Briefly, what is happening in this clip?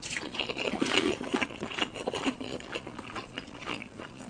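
Close-miked eating sounds of saucy, cheesy Buldak instant noodles with chewy rice cakes: slurping noodles and wet, sticky chewing, with many small mouth clicks.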